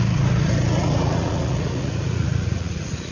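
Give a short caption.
A motor vehicle's engine rumbling as it passes nearby.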